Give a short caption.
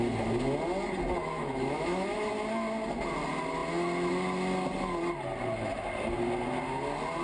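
A drift car's engine, heard from inside the cabin, revving hard, its pitch climbing and dropping again and again through the slide, with tyres squealing under it.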